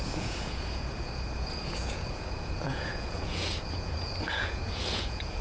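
Crickets chirring steadily with a low hum underneath. A few short, soft noises come about three and a half and five seconds in.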